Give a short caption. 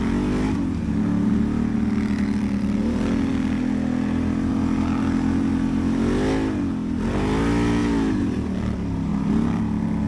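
Quad bike (ATV) engine running steadily at idle.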